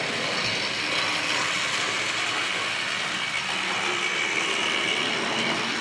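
OO gauge model train running steadily on the layout: the locomotive's small electric motor whirring and its gears and wheels rattling over the track.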